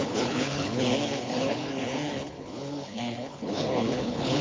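Several motoball motorcycles revving hard together, engine pitch rising and falling as the riders accelerate and turn, easing briefly midway before surging again.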